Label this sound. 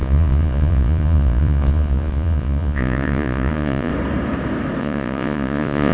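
ambient noise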